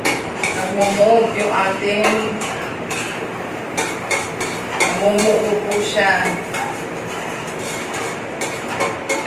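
A metal utensil clinking and scraping against a small metal saucepan as a sauce is stirred, in irregular quick ticks.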